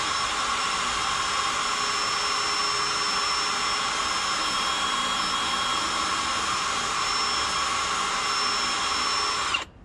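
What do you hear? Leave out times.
Cordless power tool motor running under the trigger.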